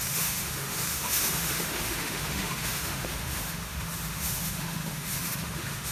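Steady outdoor rushing noise with a low rumble underneath.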